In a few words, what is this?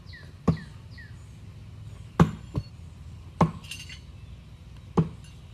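thrown knife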